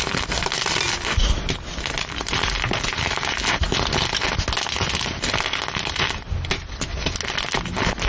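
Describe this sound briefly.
Blocks of gym chalk (magnesium carbonate) crushed and broken apart in the hands, a dense, continuous run of dry crunches and crackles.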